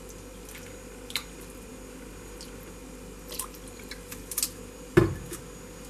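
Rose water tipped from a plastic bottle into a glass dish of poached apples in syrup: a few faint ticks and small wet sounds, then one loud thump about five seconds in, over a steady low hum.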